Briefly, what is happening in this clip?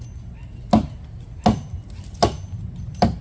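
Small hatchet chopping into an Osage orange branch.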